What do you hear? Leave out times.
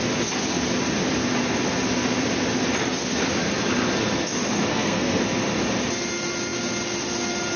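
Steady din of an automatic short-cycle melamine laminating hot press line running, a constant machine hum with a few held tones over an even mechanical noise.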